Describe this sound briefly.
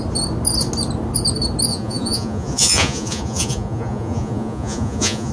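Scattered clicks, taps and knocks of small tools and parts being handled on a workbench while a hand grinder's old power cord is taken off.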